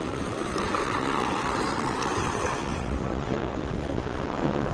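Small waves breaking and washing up a sand beach, with wind rumbling on the microphone.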